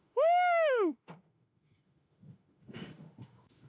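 A man's excited whoop, "Woo!", under a second long, rising and then falling in pitch, let out as a hooked tarpon leaps and splashes.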